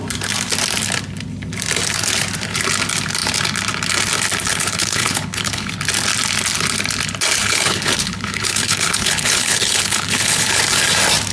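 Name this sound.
packaging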